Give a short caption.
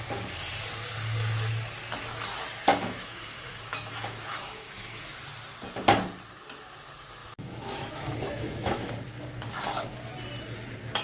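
A spatula scrapes and knocks against a metal kadai as chicken and potato pieces are turned in a spiced masala, over a steady frying sizzle.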